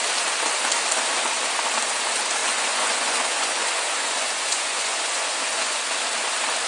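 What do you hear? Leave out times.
Heavy rain falling steadily: an even hiss with a fine patter of drops.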